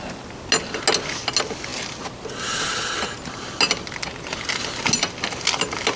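Hand wrenches clicking and clinking against the steel nuts and hose fittings of a hydraulic top link: a few sharp metallic clicks at irregular intervals, with brief scraping between them.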